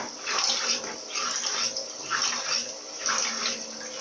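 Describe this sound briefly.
Electrolux Turbo Economia 15 kg top-loading washing machine spinning a heavy load on its spin cycle, with water being flung out of the basket and draining.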